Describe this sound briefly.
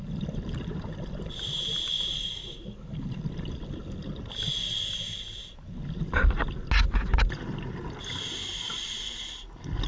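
Scuba diver's regulator heard underwater.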